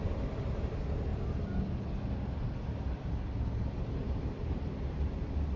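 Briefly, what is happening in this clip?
Heavy vehicle engines running, a steady low rumble and hum.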